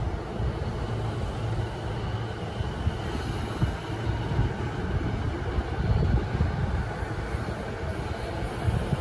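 JR Chuo–Sobu Line E231-series commuter train standing at a station platform, its equipment giving a steady low hum with station noise around it.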